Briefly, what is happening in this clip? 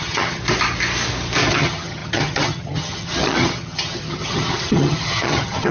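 Unpacking noise: cardboard box flaps and a foam packing tray with plastic-wrapped parts being handled and lifted out of a cardboard box.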